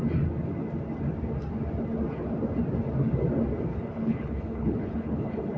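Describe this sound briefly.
Passenger train running, heard from inside the carriage.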